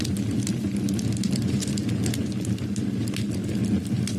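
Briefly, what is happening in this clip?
Crackling.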